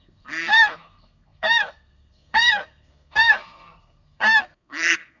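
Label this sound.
duck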